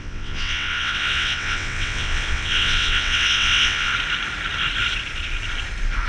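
Wind buffeting the microphone with a steady hiss of skis or a board sliding over packed snow while moving downhill. Near the end a rapid, rattling scrape starts and grows louder as the edges chatter on harder snow.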